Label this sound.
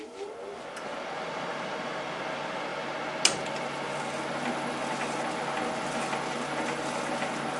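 lathe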